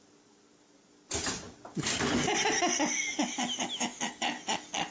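Almost quiet for about a second, then a sudden loud burst and a run of rhythmic bursts, about four a second, that slow down and fade: a person laughing hard.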